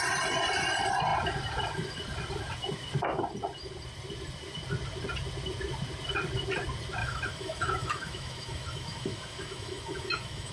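Band saw, driven by a Ruston Hornsby diesel engine, finishing a cut through a wooden plank: a loud hissing rasp that stops about a second in. After that the saw runs free over the engine's steady low rumble, with one sharp knock about two and a half seconds in and faint short bird chirps.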